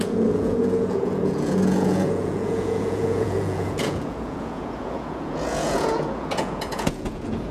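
Deve-Schindler telescopic hydraulic elevator running: a steady hum of the pump unit that dies away about two and a half to three and a half seconds in, followed by a sharp click, a brief swelling rush about five and a half seconds in and a few more clicks.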